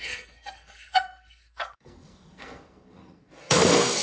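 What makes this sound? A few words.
crash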